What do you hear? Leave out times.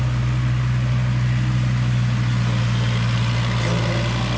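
Case 580 Super K backhoe loader's four-cylinder turbo diesel running steadily as the machine is driven, its note shifting slightly a couple of times.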